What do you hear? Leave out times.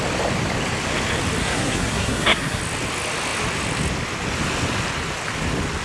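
Wind buffeting the microphone: a steady, rumbling rush of noise.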